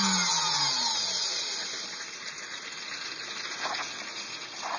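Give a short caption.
Bosch Colt router serving as a CNC mill spindle, switched off and spinning down.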